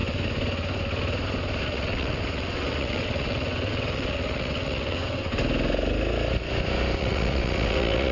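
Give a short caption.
BMW F650GS motorcycle engine running steadily while riding a rough dirt track, heard from an on-bike camera.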